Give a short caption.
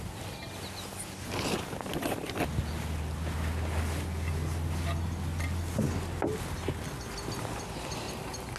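Compost being scooped and tipped into a large glazed pot: soft rustling with a few sharp taps.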